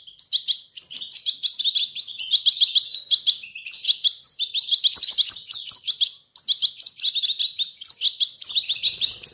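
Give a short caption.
Juvenile goldfinch chick giving rapid, high-pitched begging chirps as it is hand-fed from a syringe, in dense runs broken by short pauses.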